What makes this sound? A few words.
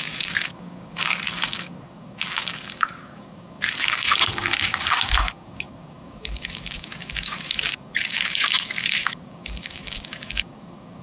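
spatula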